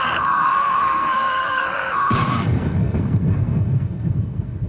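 Voices yelling in one long held cry, cut off about two seconds in by a cannon shot whose low rumble then fades away.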